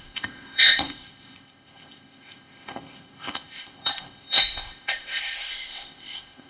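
Sharp metallic clinks and clicks as a grounding wire is pulled and routed through an engine bay, knocking against the parts. Two louder clinks come about half a second in and about four seconds in, with a brief scraping rustle just after the second one.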